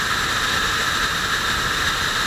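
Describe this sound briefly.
Steady hiss of an underground waterfall's falling water and spray.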